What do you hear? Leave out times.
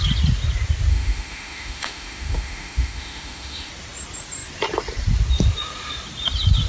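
A 9 iron striking a golf ball on a chip shot.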